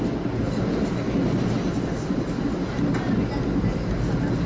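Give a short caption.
Steady rumble and rattle of a passenger train running at speed, heard from inside a 1982 Comet IIM coach: steel wheels rolling on the rails, unbroken throughout.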